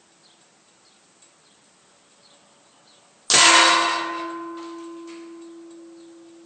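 An air-gun pellet striking the paper target and the metal target holder behind it: one sharp clang about three seconds in, with the metal ringing out over about three seconds.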